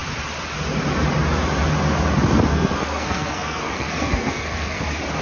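Boat under way: a steady engine drone under wind buffeting the microphone and the rush of the wake.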